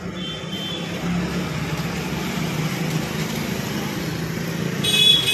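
A motor vehicle's engine running close by: a low rumble that swells about a second in and holds. A brief high-pitched tone comes near the end.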